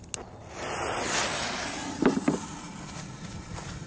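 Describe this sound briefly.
A few sharp clicks.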